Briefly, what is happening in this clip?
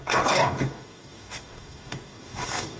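Bench vise being cranked tight to force a rubber silentbloc bushing into a cast suspension arm, with a socket as a spacer.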